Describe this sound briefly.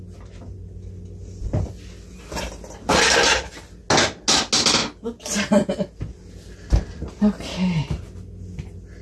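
Kitchen handling sounds while making sandwiches on a wooden cutting board: a table knife scraping and tapping on toast, a run of evenly spaced light ticks like a seasoning shaker being shaken, and several sharp knocks and clatters against the board.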